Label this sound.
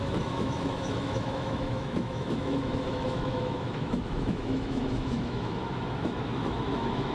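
train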